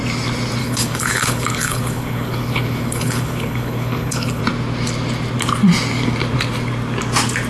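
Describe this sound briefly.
Close-miked mouth sounds of eating crab meat.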